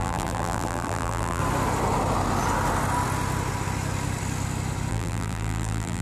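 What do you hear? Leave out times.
Cessna U206G Stationair's piston engine idling with the propeller turning: a steady low drone.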